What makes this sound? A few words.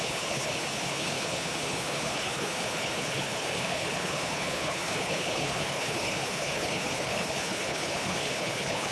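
jet engine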